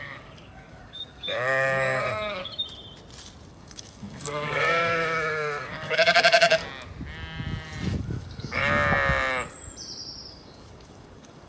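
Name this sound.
sheep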